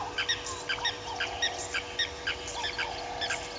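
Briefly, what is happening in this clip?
A chorus of wild animal calls at a waterhole.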